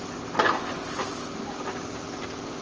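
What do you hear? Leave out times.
A steady machine hum, with sharp clicks and knocks from plastic trim and clips being pried off a car's front end.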